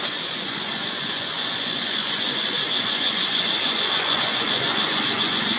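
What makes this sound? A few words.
vehicle engine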